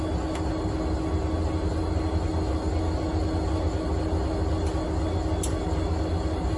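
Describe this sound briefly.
Diesel freight locomotives at a grade crossing, their engines running in a steady heavy low rumble.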